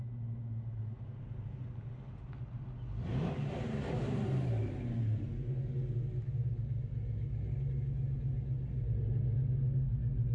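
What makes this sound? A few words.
car engine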